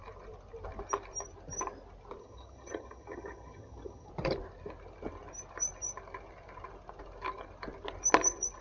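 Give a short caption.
Bicycle rolling slowly over a rough, twig-strewn park path: scattered clicks and knocks from the tyres and bike.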